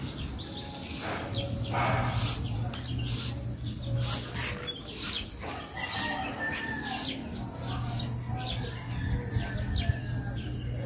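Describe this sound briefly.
Outdoor ambience of birds chirping over a steady high tone.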